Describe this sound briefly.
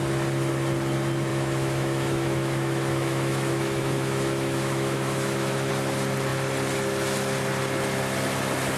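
Motorboat engine running steadily under way, a constant hum over the rush and splash of water along the hull.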